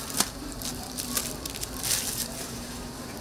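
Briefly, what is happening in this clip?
Food sizzling on a hot flat griddle, with a few sharp clicks and scrapes of metal utensils against it over a steady low hum.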